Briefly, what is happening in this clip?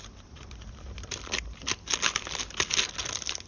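Tissue paper stiffened with dried starch glue being peeled off a clear plastic sheet, crackling and crinkling as it comes away.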